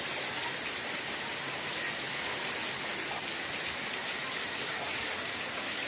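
Heavy rain pouring down on a concrete lane and brick walls, a steady, unbroken hiss.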